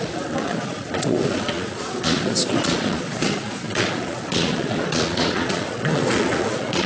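Footsteps of several people on stone stairs: a run of irregular sharp steps and thuds over a murmur of voices.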